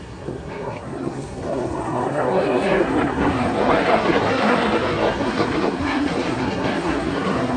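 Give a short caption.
An aircraft flying past.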